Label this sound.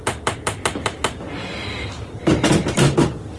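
spoon tapping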